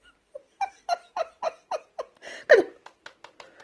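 A woman laughing: a quick run of short ha-ha bursts, about three or four a second, with one louder laugh about two and a half seconds in, then trailing off into fainter breaths.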